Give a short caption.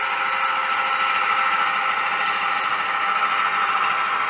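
HO scale model train running slowly on the layout track.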